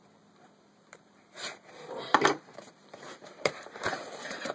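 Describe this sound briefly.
A cardboard box being opened by hand.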